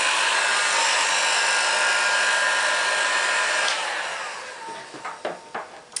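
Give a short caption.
Hot air gun blowing steadily while it shrinks heat-shrink tubing, with a fan whine over the rushing air.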